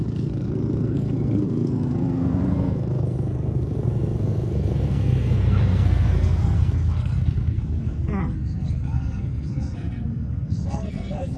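A racing side-by-side UTV's engine running hard as it passes on a dirt track, growing louder to a peak about halfway through and then fading, with voices in the background.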